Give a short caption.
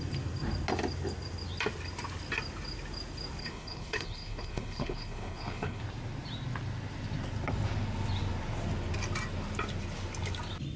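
Wooden ladle knocking and scraping against the inside of a metal cooking pot as chicken pieces are stirred and scooped out, a scattered series of sharp clinks over a steady low hum.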